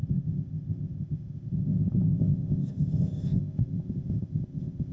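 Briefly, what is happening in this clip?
Low, continuous scraping and rubbing of an animal's fur against a trail camera and its microphone as the animal presses on the camera.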